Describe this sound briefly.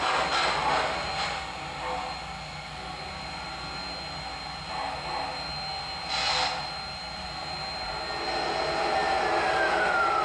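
MTH RailKing O-scale Blue Comet model steam locomotive running.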